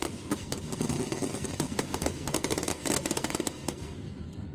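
Aerial fireworks bursting in a rapid run of sharp crackling pops. The crackle is densest about two-thirds of the way through, then thins out to scattered pops near the end.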